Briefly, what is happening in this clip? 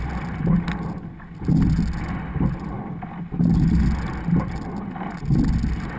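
A double sculling shell being rowed at race pace.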